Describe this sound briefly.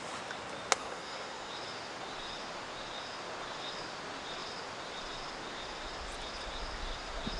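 Stream water flowing steadily.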